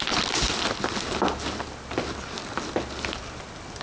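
French tulle netting rustling and crinkling as it is handled. Dense crackling in the first second, then a few separate light ticks that thin out.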